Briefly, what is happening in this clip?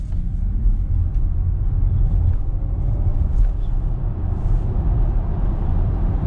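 Cabin noise of a Volkswagen ID.4 electric SUV on winter tyres under full-pedal acceleration from standstill to 100 km/h: a steady low rumble of tyres and road, with no engine note.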